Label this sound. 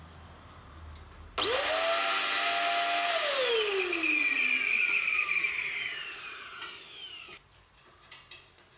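power drill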